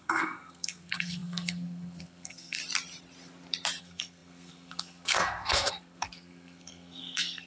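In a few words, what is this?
handling noise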